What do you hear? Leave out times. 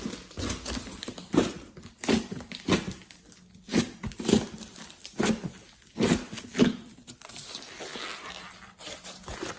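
Hands squeezing and stretching a large lump of glossy slime mixed with clay and glitter: irregular sticky crackles, pops and squelches.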